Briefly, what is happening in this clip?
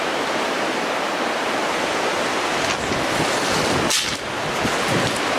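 Strong wind blowing across the microphone: a steady rushing noise.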